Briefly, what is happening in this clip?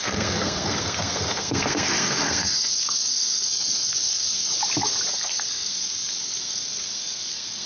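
Kayak on a shallow, clear river.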